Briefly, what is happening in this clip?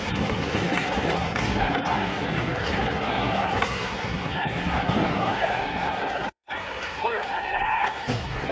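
Ice hockey game sound from a broadcast: sticks and puck clacking on the ice amid rink noise, with faint voices.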